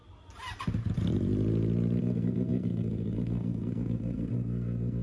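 Benelli TNT 600's inline-four engine being started: a brief starter whir, the engine catching about a second in, then running steadily and loudly through its underseat exhaust.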